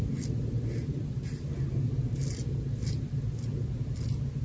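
Bevel safety razor scraping through several days' stubble on the neck: short, faint strokes about one every half second, over a low steady hum.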